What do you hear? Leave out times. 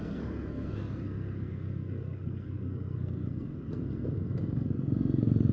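Vehicle engine running steadily while driving along a road, with road noise.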